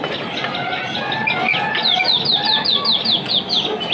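Small birds chirping in the background: a few short, high chirps, then about two seconds in a quick run of about eight descending notes.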